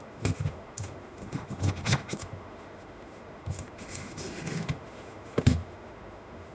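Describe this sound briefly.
Hand-handling noise from taking apart a Nexus 7 tablet: irregular clicks, taps and scrapes of plastic and metal parts as the frame, flex cables and internal boards are pried and moved with fingers and a metal pry tool.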